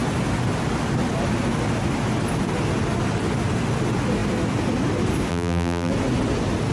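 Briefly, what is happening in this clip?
Steady rushing of a waterfall and stream, an even noise that changes abruptly in level and tone several times.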